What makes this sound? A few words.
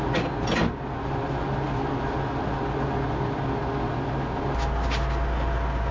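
drill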